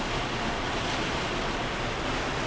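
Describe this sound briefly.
Heavy wind-driven rain and strong straight-line wind gusts of a severe thunderstorm hitting a vehicle, heard from inside the cabin as a steady, dense rush of noise.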